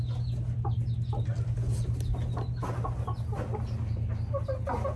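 Cochin bantam chickens clucking softly in short, scattered calls, with a louder cluster of clucks about five seconds in.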